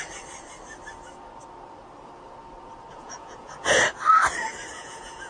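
Cat hissing: two short hisses in quick succession about three and a half seconds in.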